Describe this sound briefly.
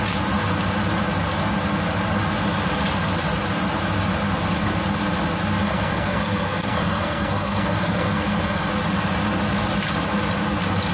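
Squid frying in bubbling oil in a wok, a steady sizzle, over the constant hum of a kitchen range hood fan.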